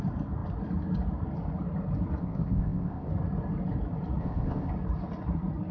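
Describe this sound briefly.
Airbus A320's jet engines at takeoff thrust together with wheel and runway rumble during the takeoff roll, heard inside the passenger cabin: a loud, steady, deep rumble.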